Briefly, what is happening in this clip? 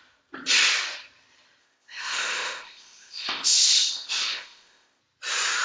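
A woman breathing hard while exercising.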